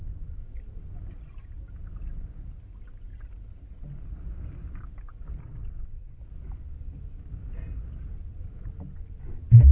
Suezkade, Den Haag - hydrophone rec at a floating dock
Mic/Recorder: Aquarian H2A / Fostex FR-2LE
The Hague, The Netherlands, 22 April 2009, 15:40